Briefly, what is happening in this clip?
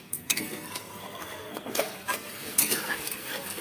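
Metal spatula scraping and knocking against a metal kadai in irregular strokes as a thick, wet masala paste is stirred.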